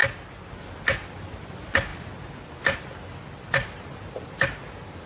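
A clock ticking slowly and evenly, one sharp tick a little under once a second, seven ticks in all.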